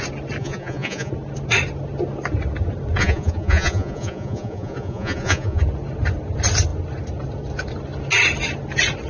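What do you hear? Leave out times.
Small dog chewing a carrot.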